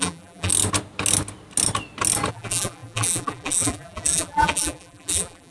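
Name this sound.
ratchet wrench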